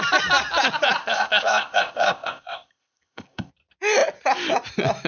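Two men laughing: a long run of laughter, a pause of about a second, then more short laughs.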